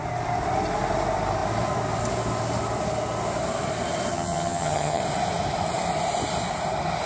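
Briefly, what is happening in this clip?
Case IH JXU 105 tractor working under load, pulling a Gaspardo Pinta 400 pneumatic seed drill while sowing: a steady diesel engine drone mixed with the steady whine of the drill's seed-blowing fan.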